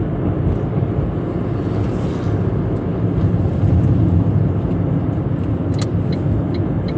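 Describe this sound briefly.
Car being driven on a wet road in the rain, heard from inside: a steady low rumble of engine and tyres with a few scattered clicks.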